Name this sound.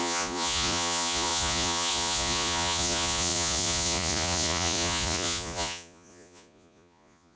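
car engine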